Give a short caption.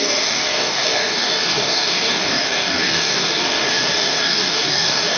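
The F110 turbofan of a Mitsubishi F-2 fighter running on the ground during an engine run-up.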